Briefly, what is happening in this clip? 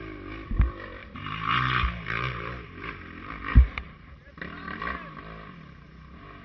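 Off-road motorcycle engine revving up and down on a rough trail.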